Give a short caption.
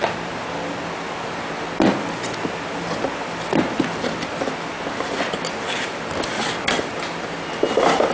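Cut soap bars being handled and set down on a corrugated plastic board: a handful of sharp taps and knocks.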